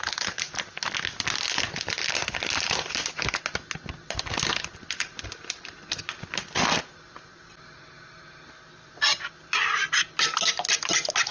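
A metal fork beating eggs and crème fraîche in a bowl, a rapid run of clinks and scrapes against the bowl. It stops about six and a half seconds in, then starts again for about three seconds and ends in one sharp clink.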